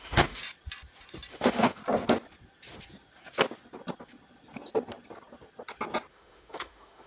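Irregular clicks and knocks of a screwdriver and hands working on the plastic and metal casing of a disassembled LG LED TV, with a heavier thump about half a second in and a quick run of knocks around two seconds in.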